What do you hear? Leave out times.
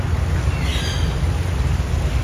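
Steady water noise with a few short bird chirps over it.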